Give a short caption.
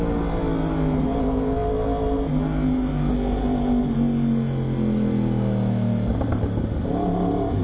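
2021 Yamaha R1's crossplane inline-four engine running through a loud aftermarket exhaust while riding.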